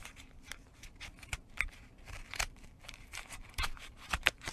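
Scissors cutting through a rolled paper packet: a run of short, sharp snips, the loudest two near the end.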